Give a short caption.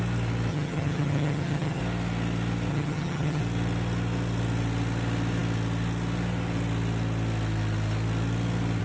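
Tractor diesel engine running steadily under load, heard from the driver's seat as it drives through a muddy, harvested rice paddy.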